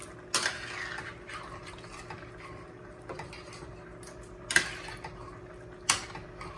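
Metal spoon stirring pork ribs in their juice in a stainless steel sauté pan, with wet stirring noise and three sharp clinks of spoon on pan, the loudest about four and a half seconds in.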